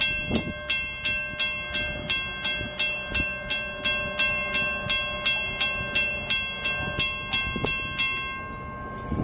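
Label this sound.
train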